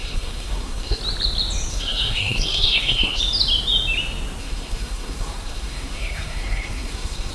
Unnamed Road, Gdańsk, Poland - Forest 1